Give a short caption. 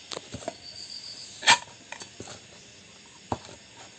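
Light kitchen clatter: about eight scattered short clicks and knocks of utensils.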